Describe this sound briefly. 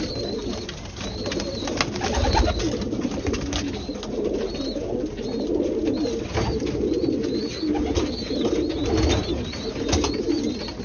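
Domestic pigeons cooing continuously in a low, warbling run.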